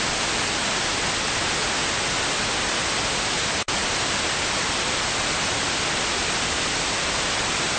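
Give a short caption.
Steady loud static hiss, even from low to high pitch.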